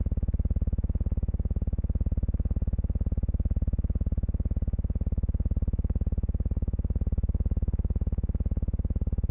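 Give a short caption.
A steady low drone with a hiss on top, starting abruptly and holding at an even level throughout.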